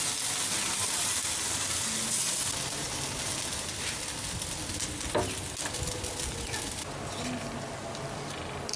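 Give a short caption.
Food sizzling on a hot grill grate.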